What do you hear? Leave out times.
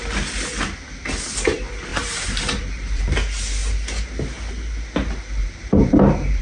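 Household objects being moved and set down on a wooden dresser top, with light rubbing and small knocks throughout.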